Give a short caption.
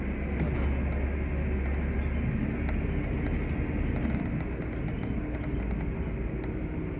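Steady low rumble of a vehicle on the move, with road noise and a few faint clicks.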